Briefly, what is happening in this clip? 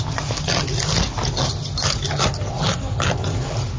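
Grass weeds being pulled up by hand from soil: irregular rustling and crackling as stems and roots tear loose, with close leaf brushing.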